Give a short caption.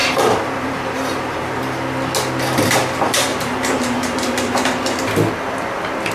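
Scattered clicks and clacks of 3.5-inch hard drives and metal hot-swap drive trays being handled and screwed together with a screwdriver, a dozen or so sharp knocks at uneven intervals.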